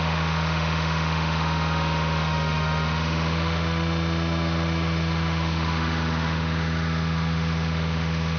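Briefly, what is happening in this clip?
Airboat engine and large caged propeller running at full power, straining to drive the swamped boat up out of the water into the shallows.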